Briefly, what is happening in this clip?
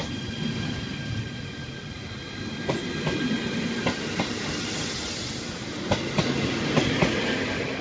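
JR Hokkaido 785 series AC electric multiple unit departing.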